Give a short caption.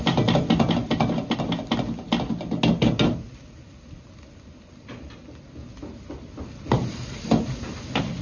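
Ground pork frying in a large wok while a metal wok ladle stirs and scrapes it, with sizzling under the clatter of ladle on wok.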